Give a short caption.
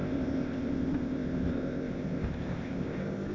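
Honda CBR600RR inline-four engine running under way on the road.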